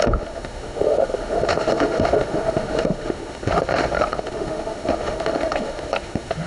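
Underwater sound heard through an action camera's waterproof housing: a muffled, steady wash of water with scattered sharp clicks and knocks.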